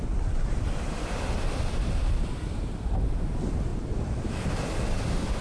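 Small waves breaking and washing up onto a sandy beach, a continuous surf hiss that swells about four seconds in, under heavy wind buffeting on the phone's microphone.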